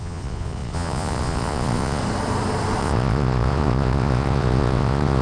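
Steady outdoor rushing noise with a low hum, jumping louder about a second in.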